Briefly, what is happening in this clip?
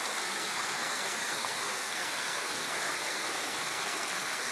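Waterfall running, a steady hiss of falling and splashing water with little low rumble.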